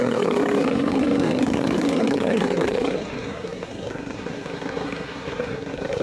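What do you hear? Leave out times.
Dirt bike engine running under varying throttle while riding a forest trail.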